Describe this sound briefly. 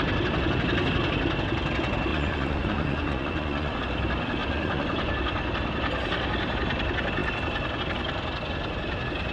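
English Electric Class 20 diesel locomotive hauling coaches past and away, its engine running with a steady high whistle.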